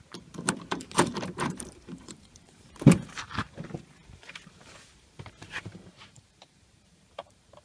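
A car door being opened and someone getting in: handle and latch clicks and keys jangling, with a heavy thump about two and a half seconds in, then a few lighter clicks. The engine is not yet running.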